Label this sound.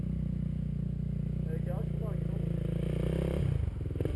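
motorcycle engine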